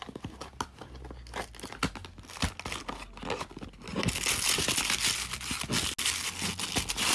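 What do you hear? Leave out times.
Cardboard and paper packaging of an advent calendar being opened by hand. Small clicks and scrapes come first.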